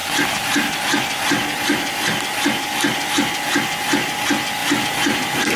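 Magnetic ball circulating inside a vertical ring of clear plastic hose, driven by an electromagnetic coil at the bottom of the ring: faint, even ticks about three times a second over a faint steady tone.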